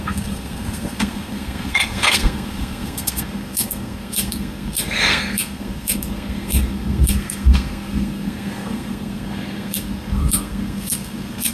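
Scissors snipping through hair: a series of short, sharp snips at irregular intervals, some in quick pairs, over a faint steady hum.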